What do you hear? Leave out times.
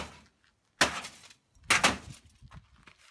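Glass breaking: about a dozen loud shattering crashes, some in quick runs of two or three, as the glass in a microwave oven's door breaks. A faint low hum sits in some of the quiet gaps.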